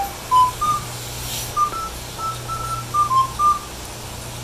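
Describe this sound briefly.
A person whistling a slow tune in clear single notes.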